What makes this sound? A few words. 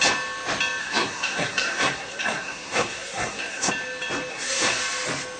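steam locomotive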